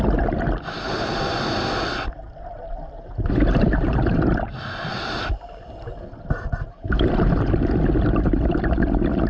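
Scuba regulator breathing heard close up: long bursts of exhaled bubbles gurgling past the mask alternate with shorter hissing inhalations through the regulator, over about two breath cycles.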